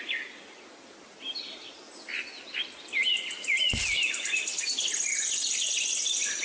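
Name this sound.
bird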